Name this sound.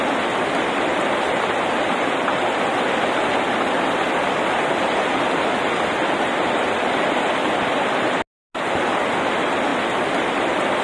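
rain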